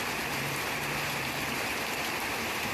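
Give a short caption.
Steady rain falling, an even hiss with faint scattered drop ticks.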